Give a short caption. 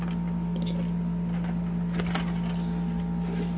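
A steady low electrical hum, like a fan or appliance running, with a few faint handling clicks and rustles.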